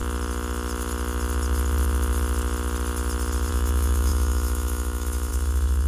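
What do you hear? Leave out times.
A steady droning hum with many evenly spaced overtones at one fixed pitch and a fast low pulse beneath it, swelling a little in loudness.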